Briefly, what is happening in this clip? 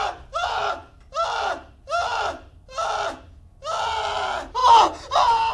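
Frantic screaming.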